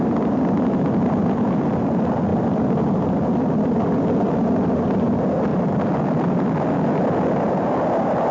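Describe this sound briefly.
Rocket engines firing at liftoff: a loud, steady, dense rumble that holds at the same level without letting up.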